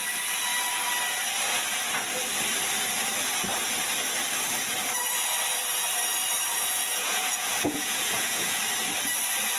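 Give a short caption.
Sawmill band saw running and cutting sengon logs into beams: a loud, steady hissing whine from the blade, with a few light knocks as the timber is shifted on the table.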